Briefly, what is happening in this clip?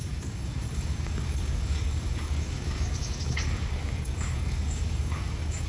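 Outdoor ambience: a steady low rumble with a few faint, short high chirps and a couple of light ticks.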